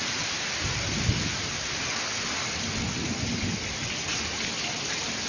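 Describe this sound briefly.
Heavy rain and strong wind of a nor'wester thunderstorm, a steady loud hiss.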